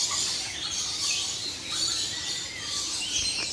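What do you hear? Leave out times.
A flock of lories calling together: a dense, continuous chatter of high chirps and screeches with many short rising and falling notes.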